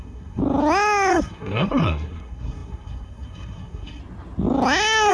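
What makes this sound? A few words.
cat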